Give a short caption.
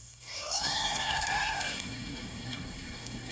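Newborn kittens mewing while nursing: five short, high squeaks, each rising and falling in pitch.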